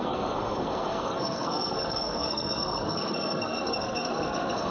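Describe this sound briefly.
Class 46 'Peak' diesel locomotive with its Sulzer twin-bank engine running as it rolls slowly past.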